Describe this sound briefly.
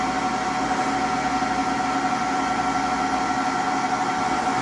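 Toolmex TUR630 CNC lathe running a program: the spindle drive gives a steady multi-tone whine.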